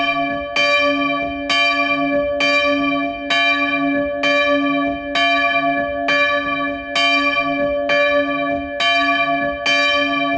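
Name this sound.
church bell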